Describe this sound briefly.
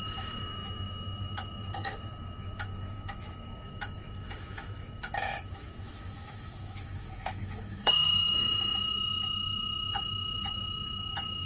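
Warmink Dutch Friese tail wall clock ticking steadily while its bell strike sounds as the hands are turned by hand.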